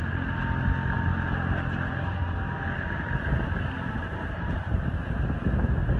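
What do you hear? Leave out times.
Steady road and engine rumble inside a moving car's cabin.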